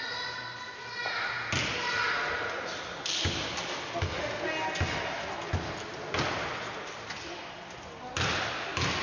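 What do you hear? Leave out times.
Basketball being dribbled on a wooden indoor court, a run of irregular bounces that echo in the large hall, with voices calling out over it.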